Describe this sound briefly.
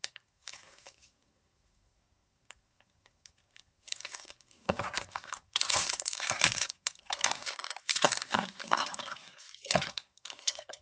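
Plastic bags crinkling and rustling as the wrapped accessories in a pistol case are handled and pulled out.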